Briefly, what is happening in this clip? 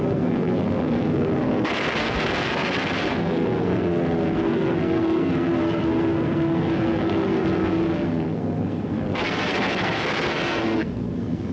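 Aircraft engines rising and falling in pitch as fighters dive and climb, broken by about four long bursts of machine-gun fire, on a 1940s film soundtrack.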